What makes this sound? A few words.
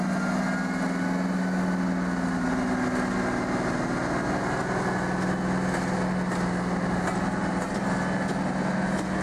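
diesel locomotive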